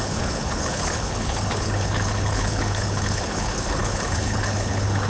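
Steady low electrical hum with an even hiss underneath: the background room noise of a church's recording system, with a few faint ticks.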